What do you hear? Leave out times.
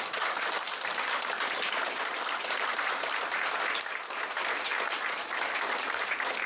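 Audience applauding.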